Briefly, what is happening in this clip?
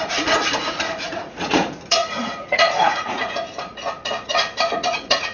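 A metal spatula scraping and tapping stuck scrambled egg off a cast iron skillet: a quick run of scrapes, each with a short metallic ring.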